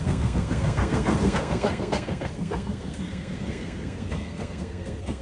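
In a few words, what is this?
steam train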